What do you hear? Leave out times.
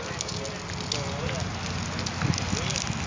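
Tires burning on the road, with irregular crackles and pops over a steady rumble of flame and wind. Voices can be heard faintly in the background.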